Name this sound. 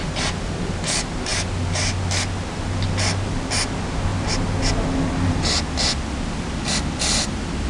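aerosol spray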